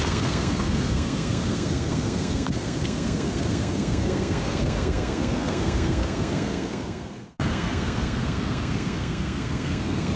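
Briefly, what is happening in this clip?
Ocean surf washing up on a sandy beach, with wind buffeting the microphone.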